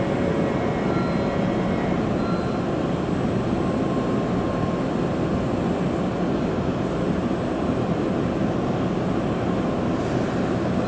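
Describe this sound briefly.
Steady rushing noise beside an N700S Shinkansen standing at the platform, with two brief pairs of faint beeps.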